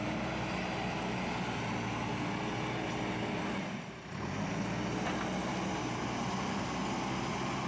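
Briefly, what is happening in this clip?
JCB 3DX Super backhoe loader's diesel engine working as the machine pushes soil with its front loader bucket.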